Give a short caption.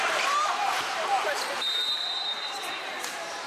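Game sound of indoor basketball: a ball bouncing on the gym floor, sneakers squeaking and indistinct chatter from spectators in a large echoing hall.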